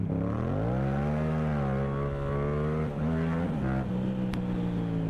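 Yamaha MT-07's parallel-twin through an aftermarket Akrapovič exhaust revving hard under full-throttle acceleration. The pitch climbs steeply, dips briefly about two and a half seconds in, climbs again, then eases slowly down. Wind rushes over the microphone.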